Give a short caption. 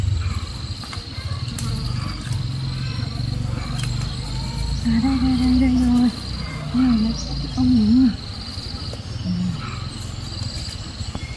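Steady high insect trill, like a cricket, over the soft rustle of footsteps through low garden plants, with a few brief faint voice sounds.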